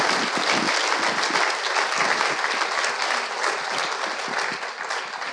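Audience applauding: a dense, even patter of many hands clapping that fades gradually toward the end.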